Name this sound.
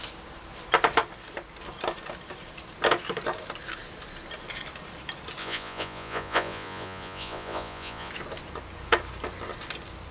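spoon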